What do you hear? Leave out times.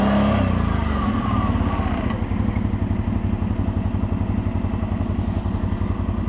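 CFMOTO CForce 800 ATV's V-twin engine running as it is ridden, the revs rising and falling with the throttle.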